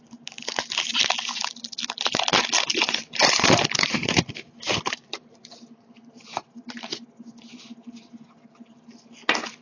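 Foil booster-pack wrapper being torn open and crumpled, crackling in a dense run of bursts for about four seconds and loudest near the middle. After that come lighter, scattered clicks and rustles of trading cards being handled, with one brief crackle near the end.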